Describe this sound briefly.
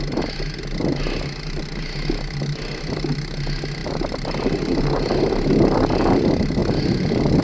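Mountain bike riding along a dirt trail.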